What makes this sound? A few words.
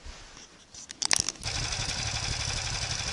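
snowmobile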